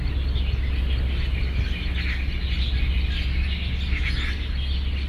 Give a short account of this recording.
Under the bridge, Birdsong Traffic Sound, Train traveling through